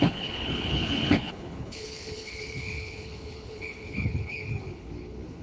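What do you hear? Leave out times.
Electric multiple-unit trains passing at close range. First a train runs through a station with fast, regular clicks of wheels over rail joints and a steady high wheel squeal.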